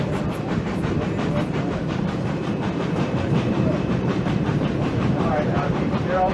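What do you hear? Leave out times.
Three-foot narrow-gauge steam train running, its wheels clattering over the rail joints, heard from an open passenger car.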